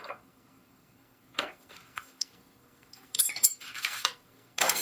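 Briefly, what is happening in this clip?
Small steel hardware clinking and clicking under a wrench as an emergency-brake cable sheath fitting is bolted to a frame bracket.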